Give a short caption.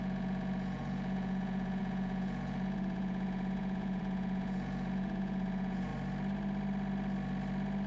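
Yanmar B37 mini excavator's diesel engine running steadily, its note wavering a little as the hydraulics move the boom and bucket.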